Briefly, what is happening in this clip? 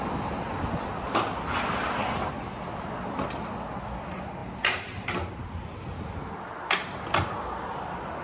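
A street scooter being ridden on concrete and asphalt: its small hard wheels give a steady rolling rumble, broken by a dozen or so sharp clacks of the deck and wheels hitting the ground on pops and landings.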